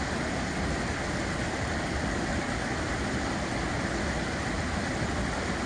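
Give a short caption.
Floodwater from the River Waveney running fast across a flooded path and grass: a steady, unbroken rush of water.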